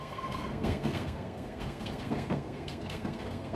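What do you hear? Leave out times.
Manx Electric Railway tram 20 running along the line, heard from inside its wooden saloon: a steady rumble with wheels clicking over the rail joints.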